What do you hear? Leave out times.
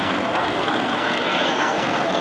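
Eurofighter Typhoon jet fighter flying overhead.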